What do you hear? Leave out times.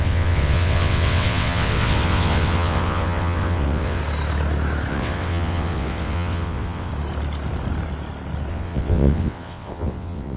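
Single-engine high-wing light aircraft taxiing past, its piston engine and propeller running with a steady low hum.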